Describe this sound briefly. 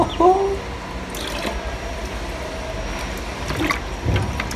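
Water sloshing and trickling in a plastic tub as a child scoops and pours it with a plastic pitcher.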